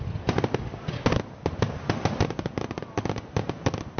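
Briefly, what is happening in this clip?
A rapid volley of aerial firework shells bursting.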